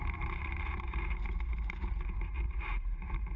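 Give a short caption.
Can-Am ATV engine running as the quad drives over a rough, muddy trail, with frequent knocks and rattles from the jolting machine.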